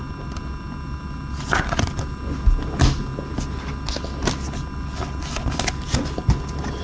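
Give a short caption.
Glossy NBA Hoops Premium Stock trading cards being handled and laid on a table: scattered light clicks and taps.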